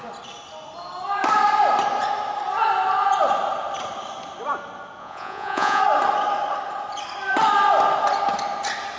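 Badminton rally in a large hall: sharp racket strikes on the shuttlecock about every one to two seconds, with shoes squeaking on the court floor between them, all ringing with hall echo.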